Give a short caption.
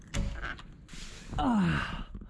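A few clicks from a keycard door lock being opened.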